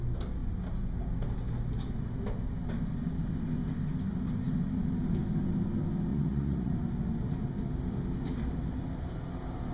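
Steady low rumble of the R/V Knorr's engines and machinery below decks, a little stronger in the middle, with scattered light knocks and footsteps on the stairs and corridor floor.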